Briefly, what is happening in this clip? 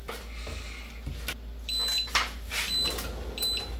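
Kitchen clatter of a cupboard being opened and plates, cutlery and a frying pan being handled.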